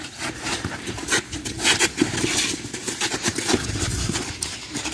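Running footsteps on artificial turf: an uneven string of thuds and scuffs.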